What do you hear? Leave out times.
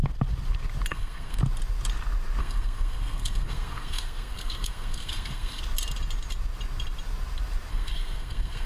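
Metal trad-climbing gear (carabiners and cams on a harness rack) clinking and jangling in scattered small clicks, over a steady low rumble.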